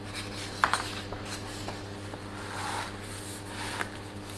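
Pages of a hardback picture book being turned and smoothed flat by hand on a wooden table: paper rustling and rubbing, with a light tap about a second in.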